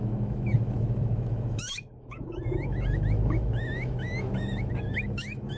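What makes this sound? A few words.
puppy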